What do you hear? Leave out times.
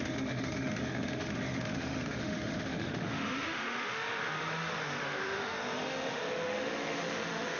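Lifted Chevy pickup trucks' engines running at full throttle through a deep mud pit, revving up and down as the tires churn and throw mud.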